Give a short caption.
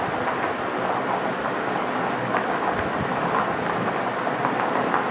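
Stainless pot of chicken soup on an induction cooker coming to the boil.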